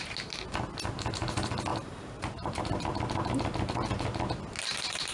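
Posca paint marker being shaken, its mixing ball rattling inside the barrel in quick clicks, which grow fastest and loudest about four and a half seconds in.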